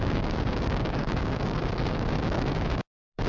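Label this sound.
noise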